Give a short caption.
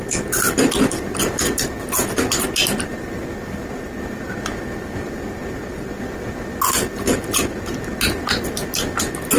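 Close-up chewing of crunchy snacks, potato chips and Taka Tak puffs, crackling in quick runs of crunches.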